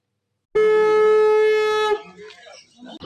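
A conch shell (shankha) blown in one steady held note. It starts suddenly a little under half a second in and lasts about a second and a half, followed by fainter background noise.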